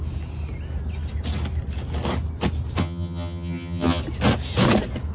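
Box cutter slicing through the cardboard of a large shipping box, a series of short irregular cutting strokes, the loudest about four and a half seconds in. Insects chirring steadily in the background.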